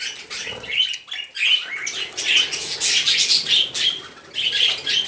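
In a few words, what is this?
budgerigar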